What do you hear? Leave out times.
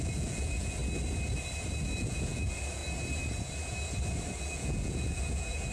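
Diesel locomotive engine running loudly, with a steady high whine over a heavy low rumble, as a freight train of flat wagons rolls past.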